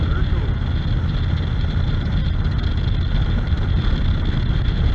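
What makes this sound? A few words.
motorcycle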